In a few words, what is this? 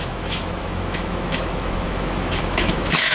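ratchet wrench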